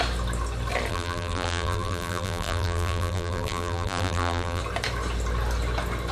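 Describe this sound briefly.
Soup boiling in a steel wok, with a metal ladle clinking and scraping against the wok over a steady low rumble.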